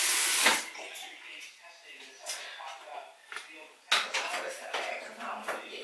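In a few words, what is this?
water tap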